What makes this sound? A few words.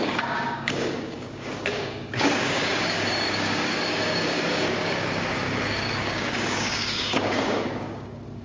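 power saw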